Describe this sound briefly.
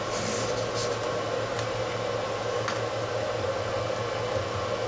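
A steady fan-like mechanical hum, with a few faint brief clicks and scuffs now and then.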